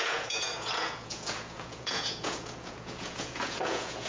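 A run of short, sharp clinks and clatters of things being handled on a table, loudest at the start and about two seconds in.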